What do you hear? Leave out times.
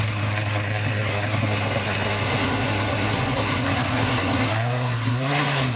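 Lamborghini Gallardo Spyder's V10 idling through an aftermarket LOC exhaust, heard right at the tailpipe.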